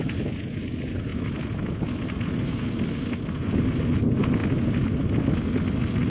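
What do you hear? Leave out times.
Wind buffeting the microphone of a camera on a moving bicycle, mixed with tyre rumble on a gravel path.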